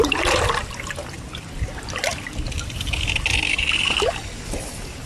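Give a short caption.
Shallow water splashing and trickling, with leaves rustling, as a person wades through flooded water hyacinth and grass. A few short splashes stand out, and a low wind rumble on the microphone runs under them.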